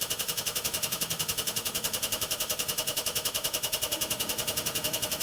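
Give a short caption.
Air-over-hydraulic jack of a 20-ton shop press pumping, a loud rapid chatter as it drives the press brake punch down to bend steel bar.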